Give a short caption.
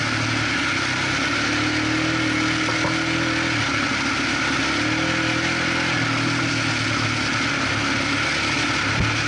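Polaris Outlaw 525 IRS quad's single-cylinder four-stroke engine running under load, its pitch rising and falling with the throttle.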